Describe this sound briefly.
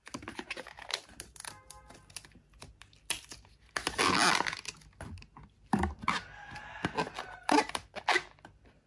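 Inflated latex modelling balloon squeaking and creaking as it is twisted into bubbles, with rubbery rasps and crackles in irregular bursts.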